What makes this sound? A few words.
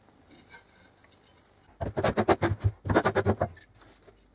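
woodworking hand tool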